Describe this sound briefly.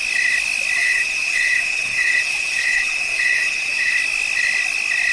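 Crickets chirping at night.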